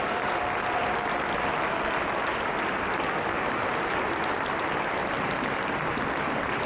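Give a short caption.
A large concert-hall audience applauding steadily, a dense crackle of clapping.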